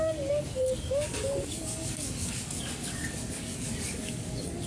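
Domestic hen clucking, a short run of brief calls in the first couple of seconds, faint, with light scraping from small fish being cleaned with a knife.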